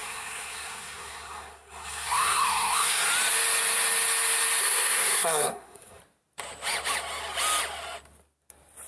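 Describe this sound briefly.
Makita cordless drill run in about eight short bursts against a wooden post.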